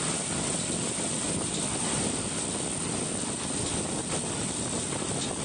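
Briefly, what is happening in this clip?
Motorcycle running steadily at road speed, its engine mixed with wind rushing over the microphone in an even, unbroken roar.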